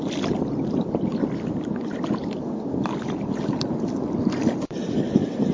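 Seawater washing and gurgling against shore rocks in a steady wash, with scattered small clicks.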